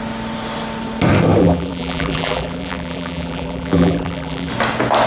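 Two dull knocks, about a second in and again near four seconds, with a few light clicks after, as items are handled in and out of a cardboard shipping box, over a faint steady hum.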